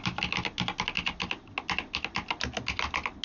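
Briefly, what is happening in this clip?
Typing on a Rama Koyu custom mechanical keyboard with Krytox-lubed, filmed Mauve linear switches and SA-profile keycaps: a fast, steady run of keystroke clacks with a few brief pauses.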